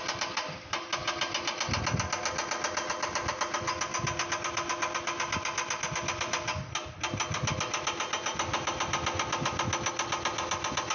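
Excavator working a rock road cut: a fast, even mechanical clatter of about eight beats a second over a steady hum, breaking off briefly twice.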